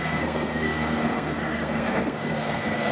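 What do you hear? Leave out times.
Boeing 757 twin jet engines running as the airliner rolls out and taxis after landing.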